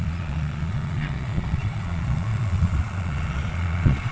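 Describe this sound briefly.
A steady low engine hum, like a vehicle idling, with low rumble underneath and a few soft thumps.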